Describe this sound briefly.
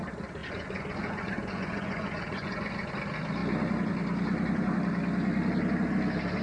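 Lifted pickup truck engine running.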